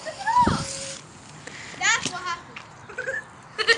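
Children's voices making short, high-pitched wordless calls with gliding, wavering pitch, with a low thud just under a second in.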